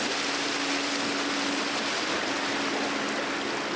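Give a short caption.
Steady rushing of the open river and wind, with a faint low hum running through it.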